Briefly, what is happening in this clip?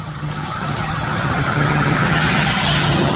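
Road vehicles passing close by.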